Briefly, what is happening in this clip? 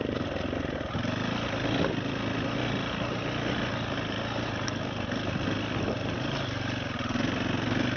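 KTM 525 single-cylinder four-stroke dirt bike engine running under way, its note shifting as the throttle and gears change.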